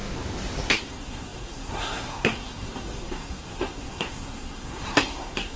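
A spoon knocking and clicking against a bowl of melting chocolate and butter as it is stirred: a handful of light, irregularly spaced taps, a few of them ringing briefly.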